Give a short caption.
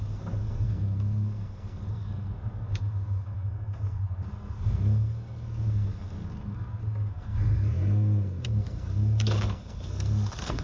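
Tow vehicle's engine running at low speed, its hum swelling and easing as it pulls the loaded boat trailer over rough ground.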